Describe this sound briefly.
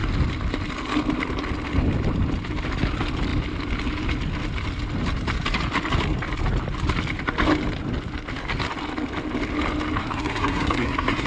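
Mountain bike running fast on a gravel track: tyre rumble and a steady rattle of small knocks from the bike, with wind buffeting the action camera's microphone.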